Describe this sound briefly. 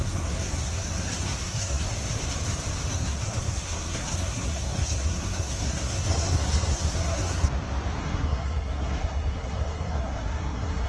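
Freight train of autorack cars rolling past, a steady rumble with wheels clicking over the rail joints.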